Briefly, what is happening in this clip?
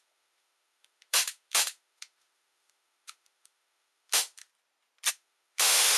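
Tokyo Marui G18c gas blowback airsoft pistol firing: a series of sharp single cracks at uneven intervals.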